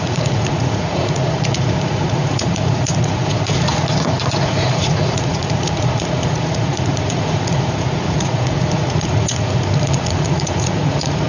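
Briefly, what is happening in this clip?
Clear plastic 3D crystal puzzle pieces clicking and ticking against each other as they are handled and pressed together, an irregular scatter of small sharp clicks over a faint low hum.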